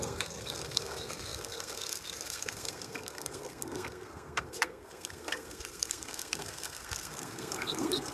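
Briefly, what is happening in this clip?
Outdoor lakeside ambience: a powered wheelchair rolling along a gravel path, with scattered crunches and a steady low rumble.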